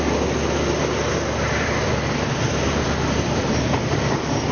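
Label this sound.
freight train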